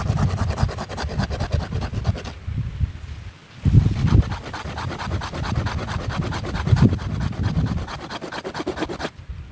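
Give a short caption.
Hand saw cutting through a thick tree root buried in soil, in steady back-and-forth rasping strokes.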